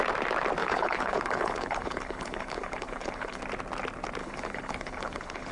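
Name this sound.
applause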